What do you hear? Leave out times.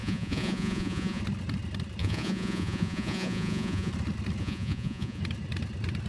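American Ironhorse chopper's carbureted 111 cubic inch S&S V-twin running through a Vance & Hines exhaust, idling with its rapid firing pulse.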